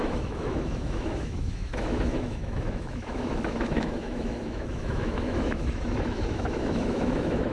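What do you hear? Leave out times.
Ride noise of a Canyon Torque full-suspension mountain bike going downhill on a bike-park trail: knobby tyres rumbling over dirt, drivetrain and frame rattle, and wind on the chest-mounted GoPro's microphone. The noise is steady and loud, with a few brief lulls now and then.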